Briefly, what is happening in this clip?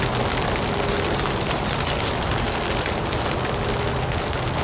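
Light rain falling steadily: a constant hiss broken by many small scattered ticks of drops.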